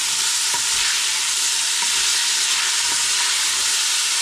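Diced carrots, celery, onion and garlic sizzling steadily in olive oil in a stainless steel stockpot, stirred with a wooden spoon. The vegetables are being sweated until clear, not browned.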